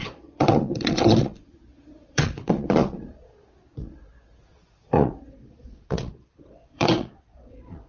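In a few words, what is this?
objects on desk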